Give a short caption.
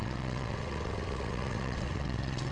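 Walk-behind petrol rotary lawn mower running steadily while it cuts grass, its engine hum holding an even level as the mower is pushed back and forth close by.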